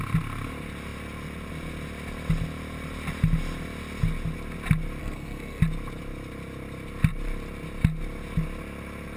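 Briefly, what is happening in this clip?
ATV engine running under way on a rough dirt trail, with knocks and rattles from the machine jolting over rocks and ruts.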